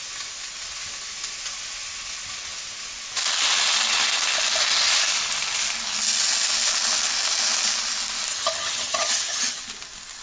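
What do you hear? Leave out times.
Trout frying in butter in a pan, sizzling steadily.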